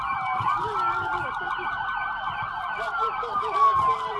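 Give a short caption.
Several police car sirens sounding together.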